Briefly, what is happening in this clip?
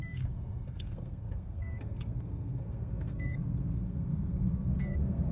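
Inside the cabin of a Nissan X-Trail driving slowly.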